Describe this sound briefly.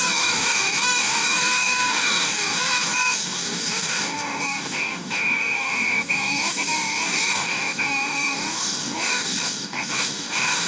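Small gasoline engine of a pole saw revving up and down over and over as it cuts tree branches.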